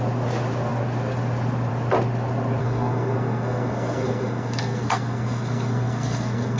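Steady low hum inside a stationary Series 783 electric train car waiting at the platform, with two short sharp clicks about three seconds apart.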